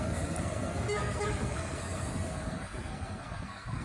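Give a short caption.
Lorry tractor units driving past with their diesel engines running, and truck horns sounding: a brief toot, another short one.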